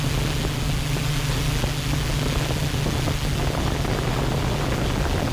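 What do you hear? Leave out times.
Drone's propellers humming steadily under wind noise.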